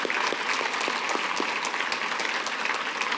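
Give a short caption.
Congregation applauding: many hands clapping in a steady, dense patter.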